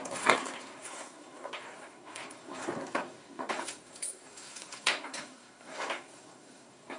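Dog harness and leash being handled and fitted onto a small dog: metal buckles and clip clink and the padded fabric rustles in scattered short sounds.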